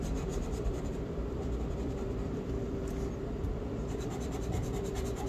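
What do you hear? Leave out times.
Charcoal scratching on paper in quick, repeated shading strokes as an area is darkened. The strokes are faint, over a steady low hum.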